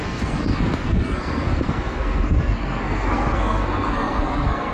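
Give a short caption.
Wind buffeting a handheld phone's microphone, a low uneven rumble, over the sound of street traffic.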